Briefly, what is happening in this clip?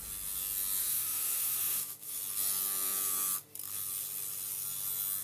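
Grinding wheel spinning against a Damascus steel sword blade: a steady motor whine with the grind of steel on the abrasive wheel, briefly dropping out several times.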